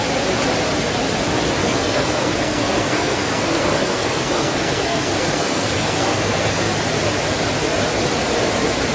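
Steady rushing noise of a large shopping-mall hall, with faint indistinct crowd murmur.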